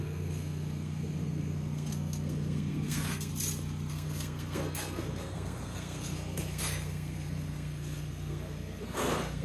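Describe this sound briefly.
Small petrol engine of a vibrating plate compactor running steadily, its level dipping a few times, with short scrapes and crunches of a shovel working gravel.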